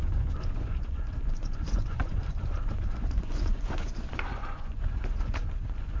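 Mountain bike ridden over a rough trail: a steady low rumble from the ride, with scattered clicks and rattles from the bike over the bumps.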